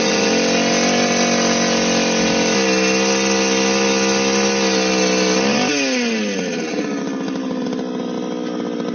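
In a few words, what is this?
ice auger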